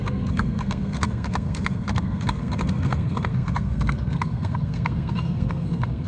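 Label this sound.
horse hooves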